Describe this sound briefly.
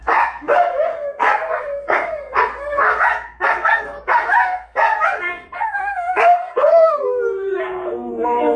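Siberian husky howling and 'talking'.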